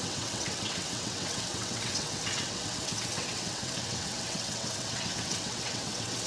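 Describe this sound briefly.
Shakkar pare (layered maida dough) deep-frying in moderately hot oil in a pan: a steady sizzling hiss with a few small sharp pops and ticks.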